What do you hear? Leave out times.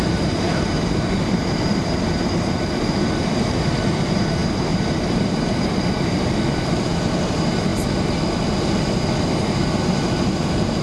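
Steady cabin noise inside a Boeing 737-800 in flight: the rush of airflow and the hum of its CFM56-7B engines, heaviest in the low range, with a faint high whine on top.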